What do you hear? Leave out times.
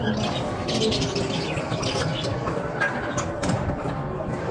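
Tarpaulin sheets rustling and flapping in irregular bursts as they are pulled down over wire-mesh bird cages, with caged birds calling faintly in the background.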